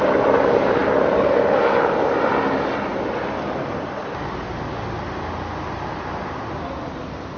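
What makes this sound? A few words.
helicopter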